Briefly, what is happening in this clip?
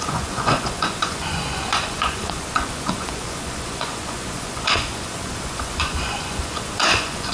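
Irregular plastic clicks and knocks as the parts of a Kärcher WD1 wet and dry vacuum are handled and fitted together: its yellow plastic container and motor head, with the machine not running.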